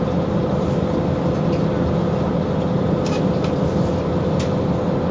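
KiHa 40 diesel railcar's engine idling while the car stands at a station, heard from inside the car: a steady low rumble with a steady hum, and a few faint clicks midway.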